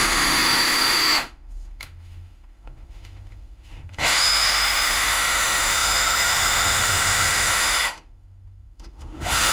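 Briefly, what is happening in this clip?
Cordless drill spinning a worn 5 mm round chainsaw file against the cutter teeth of a chainsaw chain, sharpening them: a steady high motor whine over the scrape of the file.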